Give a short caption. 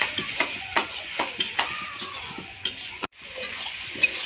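Goat boti frying and sizzling in a metal wok, stirred with a metal spatula that clicks and scrapes against the pan many times.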